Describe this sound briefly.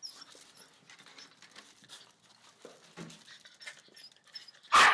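Bull terrier puppies playing.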